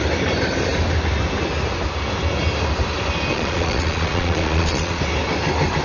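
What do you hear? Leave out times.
A freight train of empty railroad tank cars rolling past: a steady rumble of steel wheels on rail.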